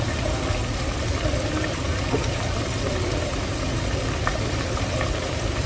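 Floured pieces of chuck steak frying in a pot of oil: a steady bubbling hiss, in oil that the cook thinks was not hot enough when the meat went in. A couple of light clicks near the end.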